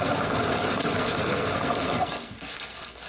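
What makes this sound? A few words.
sewing machine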